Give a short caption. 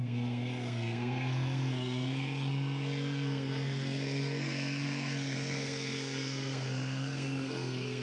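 Heavy truck engine running with a steady, slightly wavering drone as it drives through deep floodwater.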